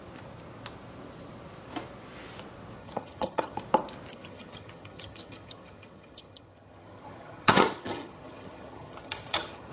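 Tiny metal fork clinking against a miniature ceramic bowl as a raw egg is beaten, a quick run of light taps. Near the end comes a louder clatter of small dishes, then a couple of clicks.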